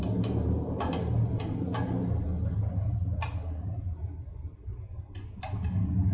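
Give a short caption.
Masala gravy bubbling in a covered kadhai on a high gas flame.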